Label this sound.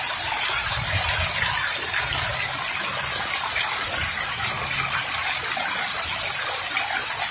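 fountain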